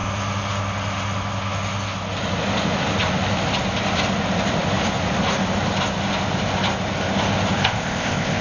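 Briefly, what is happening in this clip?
John Deere S670i combine harvester running steadily under load while harvesting rice, its 9-litre six-cylinder PowerTech PSX diesel humming with the threshing machinery.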